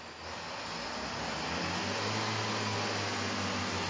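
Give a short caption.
Class 165 diesel multiple unit pulling away from the platform.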